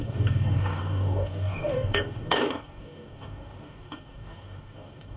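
Kitchen utensils handled at a frying pan on the stove: a light click, then a sharp metal knock about two and a half seconds in. After that only a few faint ticks.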